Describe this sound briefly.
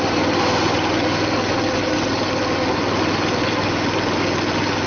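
Coleman BT200X mini bike's 196cc single-cylinder four-stroke engine running steadily at light throttle while the bike is ridden along at an easy pace.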